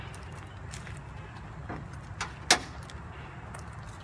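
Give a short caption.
Bonnet of a 2021 Suzuki Wagon R being unlatched and lifted: three sharp clicks and knocks of the latch and hood.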